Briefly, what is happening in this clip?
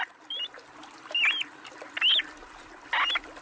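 Muskrat squeaking: a run of about a dozen short, high squeaks, several sliding up or down in pitch, over a faint steady low hum.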